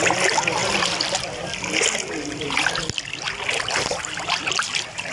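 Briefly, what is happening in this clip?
Shallow floodwater sloshing and trickling.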